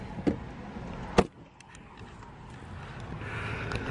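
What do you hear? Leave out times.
A car door being unlatched and opened.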